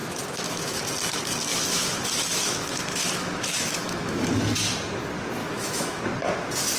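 Scattered soft rustles and crisp clicks of a plastic piping bag being handled and squeezed while piping whipped cream onto a cake, with one sharper click about two-thirds of the way through.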